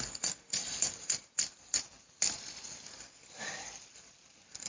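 A run of sharp clicks and rattles from a small hand-held object being handled and fiddled with, fast at first, then quieter handling with a few more faint clicks near the end.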